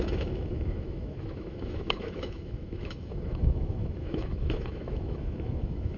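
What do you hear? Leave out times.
Mountain bike ridden fast down a dirt trail: steady rumble of knobby tyres on dirt and wind on the camera mic.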